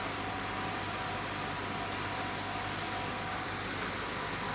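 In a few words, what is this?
gushing water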